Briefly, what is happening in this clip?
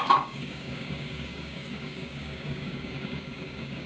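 Water running and splashing as rice is washed and an aluminium cooking pot is filled.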